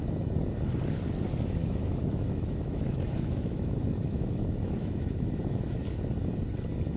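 Steady wind buffeting the microphone, a low rumbling noise with no breaks.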